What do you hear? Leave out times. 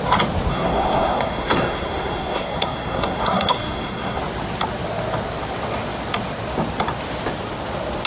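Screwdriver and small screws being worked against the metal housing of an automatic float valve: scattered small metallic clicks and ticks at irregular intervals.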